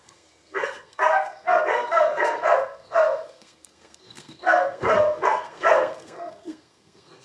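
Three-week-old Malinois puppies yelping and whining in two runs of short, high cries, the first starting about a second in and the second just past the middle.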